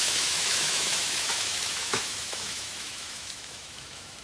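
Ice breaking off ice-coated tree branches and falling through them in a hissing, pattering shower that fades over a few seconds. Scattered sharp ticks run through it, with one louder crack about two seconds in.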